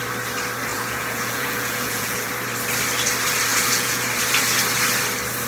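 Water running steadily from a bathtub's handheld shower sprayer as a dog is washed, with a steady hum underneath.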